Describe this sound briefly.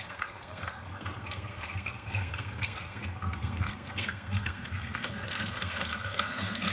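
Plarail battery toy freight train running on plastic track: the locomotive's small electric motor whirs steadily while the wheels and the wagons loaded with drink cans click and rattle as they roll by.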